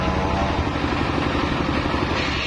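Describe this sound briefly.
Stationary single-cylinder diesel engine running steadily, driving a circular sawmill blade.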